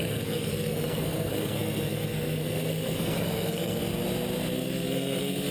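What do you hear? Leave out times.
Inline-four engine of a 2004 Honda CBR1000RR Fireblade at full throttle.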